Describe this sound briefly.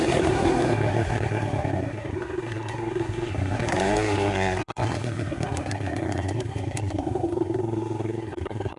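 Lifan 163FML 200cc single-cylinder four-stroke engine in a Doodlebug minibike, revving up and easing off several times as the bike is ridden; the owner thinks it runs lean under load.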